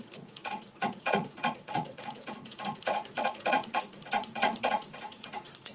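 Plastic bowstring serving tool clicking and rattling as it is spun round and round the string, winding serving thread onto it: a steady run of quick clicks, a few a second.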